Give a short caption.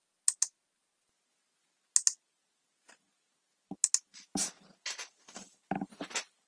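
Computer keyboard keys clicking.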